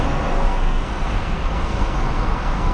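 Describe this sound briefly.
Steady low rumble of a Scania multi-axle coach's engine and road noise heard from inside the cab.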